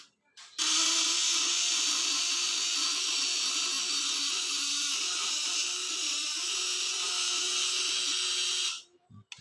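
Home-built electric fish shocker's vibrating contact-breaker points (platina) running on 24 V with the points screwed tight, giving a loud, steady, crackling buzz. It starts suddenly about half a second in after two short clicks and cuts off just before the end. The tight setting gives more power and draws more from the batteries.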